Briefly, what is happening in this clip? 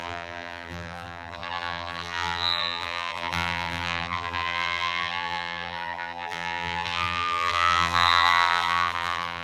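Volleyball game in a gym: the ball being hit and bouncing on the hardwood floor in repeated knocks, with players and spectators shouting on and off.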